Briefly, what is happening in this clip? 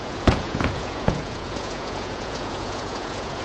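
Steady heavy rain.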